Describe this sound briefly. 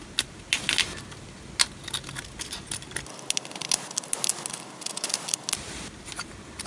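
3D-printed plastic hex tiles clicking and snapping as they are handled and fitted together.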